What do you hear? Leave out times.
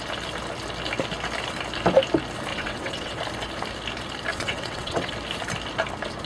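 Battered food deep-frying in an electric deep fryer's hot oil: a steady crackling sizzle, with a few short knocks as the stuck batch is worked loose from the bottom.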